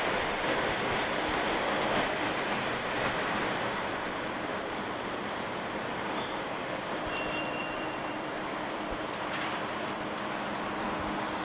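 Steady rushing, rumbling noise of riding a bicycle over brick paving: wind and tyre noise on the bike-mounted camera's microphone.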